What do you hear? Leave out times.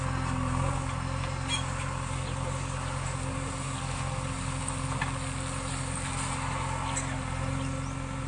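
JCB 3DX backhoe loader's diesel engine running steadily while the backhoe digs.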